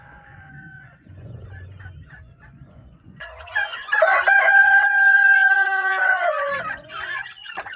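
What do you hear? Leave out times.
Roosters crowing.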